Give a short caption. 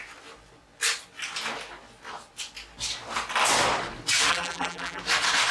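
Repeated rubbing strokes of a hand working black acrylic paint across a large stretched canvas, breaking up a black line.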